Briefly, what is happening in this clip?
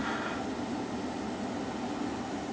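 Airbrush spraying a mist coat of thinned paint, a steady airy hiss over the drone of a spray-booth extractor fan, swelling briefly a few times.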